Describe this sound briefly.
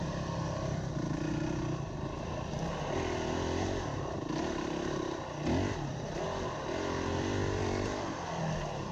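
Four-stroke single-cylinder engine of a Honda CRF dirt bike, heard from on the bike while it is ridden, its pitch rising and falling again and again as the throttle is opened and closed.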